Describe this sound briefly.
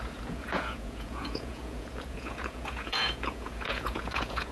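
A person quietly chewing a mouthful of tuna and rice, with a few short clicks and crackles from the fork and the plastic food pouch.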